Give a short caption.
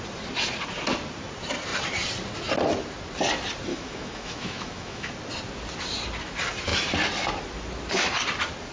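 Pages of a concertina-folded photobook being handled and turned by hand: faint, intermittent paper rustles and light taps, separated by quiet stretches.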